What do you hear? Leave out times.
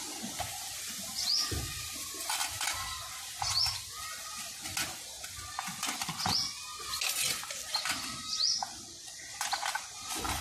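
Metal pot fish trap clinking and knocking as it is handled and set, with sharp metallic knocks now and then.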